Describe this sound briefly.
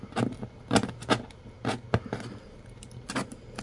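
A small handheld cutter slitting packing tape along the seam of a cardboard box: a run of short, irregular scratches and scrapes.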